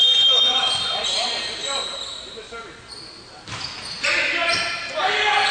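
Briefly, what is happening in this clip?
A volleyball bouncing on a hardwood gym floor before a serve.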